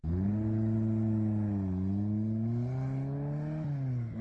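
Volkswagen Type 2 camper van engine running as the van drives off. The engine note climbs slowly, then drops abruptly about four seconds in.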